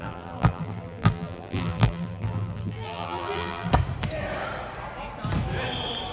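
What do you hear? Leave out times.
A volleyball bounced several times on a hardwood gym floor in an even rhythm.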